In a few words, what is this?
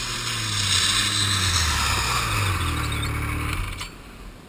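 snowmobile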